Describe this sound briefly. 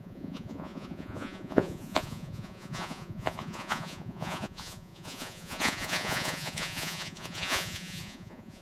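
Hands unboxing a phone: the cardboard box lid and inner tray sliding and rubbing, and a clear plastic phone case and plastic film being handled, giving rustling and scraping with scattered clicks and taps.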